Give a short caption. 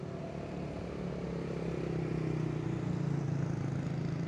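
Large diesel bus engines running in slow stop-and-go traffic on a hill climb.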